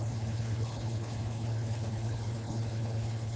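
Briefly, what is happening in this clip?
Worcester Bosch gas combi boiler running with its case open, firing on hot-water demand: a steady rush of fan and burner noise.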